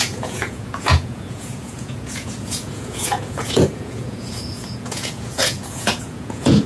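Oracle cards being handled: faint, scattered soft clicks and flicks of card stock, about nine over several seconds, not a continuous riffle.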